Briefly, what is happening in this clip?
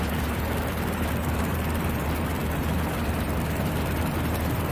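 Aeronca Champ light airplane's engine and propeller running steadily at full takeoff power through the takeoff roll, liftoff and climb, with heavy wind rush over the microphone.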